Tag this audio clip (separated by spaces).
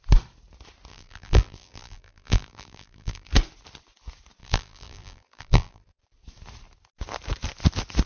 Foley handling-noise onesoundperday2018 wallet